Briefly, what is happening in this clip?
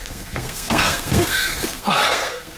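A person breathing hard in several loud, noisy gasps.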